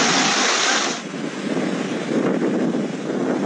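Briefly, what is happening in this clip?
Fast-flowing floodwater rushing, a steady hiss of moving water.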